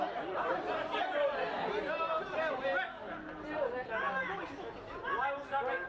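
Indistinct chatter of several voices talking over one another, spectators in the stand.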